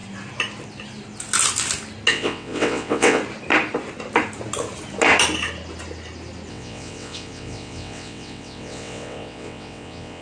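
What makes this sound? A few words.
spoon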